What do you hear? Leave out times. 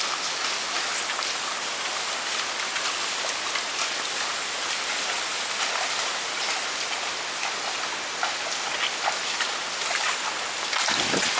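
A steady outdoor hiss.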